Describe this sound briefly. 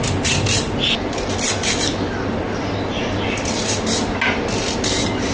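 A vegetable peeler scraping along a raw carrot, shaving off thin ribbons in irregular strokes with short pauses.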